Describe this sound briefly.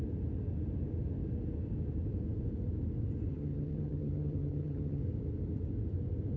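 Airliner cabin noise heard from inside the cabin: a loud, steady, deep rumble of engines and airflow with a faint steady hum.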